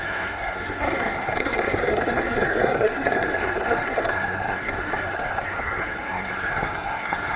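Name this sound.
liquid pouring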